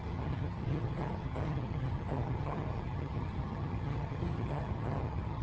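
Fukuoka City Subway 4000-series cars rolling past, hauled unpowered as a freight delivery: a low rumble with wheel clacks over the rail joints every second or so.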